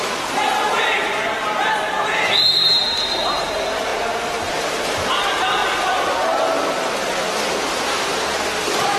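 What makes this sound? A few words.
referee whistle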